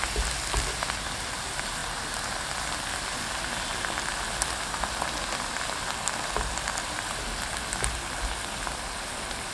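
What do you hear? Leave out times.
Diced apples with sugar sizzling steadily in a nonstick wok. A wooden spoon stirs them, knocking and scraping against the pan now and then.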